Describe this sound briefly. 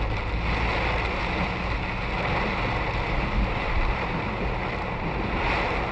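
Steady road noise from inside a car driving through a heavy storm: tyres hissing on a wet road and rain, over the engine's low hum, with a few faint knocks.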